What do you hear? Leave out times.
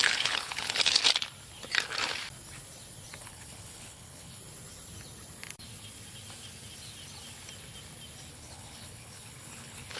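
Snail shells being stir-fried in a hot wok, clattering and scraping against the metal as they are tossed, in repeated bursts.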